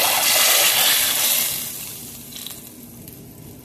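Hot oil with fried garlic and cumin seeds poured into a pot of cooked split-pea dal, hissing sharply on contact: the chunkay (tempering) step. The sizzle dies away over about two seconds.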